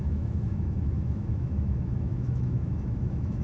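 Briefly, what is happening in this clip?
Steady low rumble of a Boeing 787-9 cabin on final approach: engine and airflow noise heard from a window seat.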